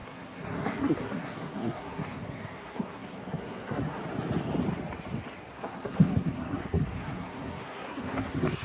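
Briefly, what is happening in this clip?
Wind buffeting the microphone over water sloshing and paddle splashes from a sit-on-top kayak being paddled close to a rock face, with small waves washing against the rock. The noise comes and goes irregularly, with no steady tone.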